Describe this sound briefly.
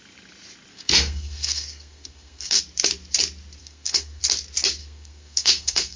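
Dead blow hammer striking the bearing on a Borg Warner T-10 four-speed mainshaft to seat it.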